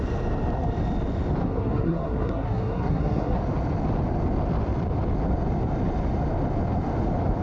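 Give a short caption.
Honda CRF250 dirt bike being ridden, its single-cylinder engine running under a steady rush of wind and road noise.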